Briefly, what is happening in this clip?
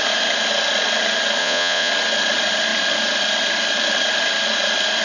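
Milling machine running with an end mill cutting a curved slot in a plate on a rotary table: a steady machine whine with continuous cutting noise.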